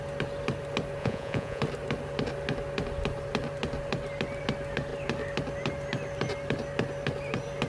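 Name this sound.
robotic lawnmower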